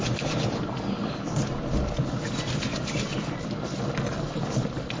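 Hands rolling soft flour-and-cornmeal dough between the palms to shape spinner dumplings: a faint, irregular rubbing with light scratchy ticks, over a steady low background noise.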